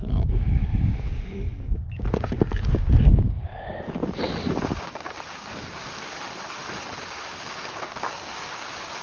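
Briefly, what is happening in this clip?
Gear sled towed across snow-covered ice: a steady hiss of its hull sliding over the snow, with a few faint bumps.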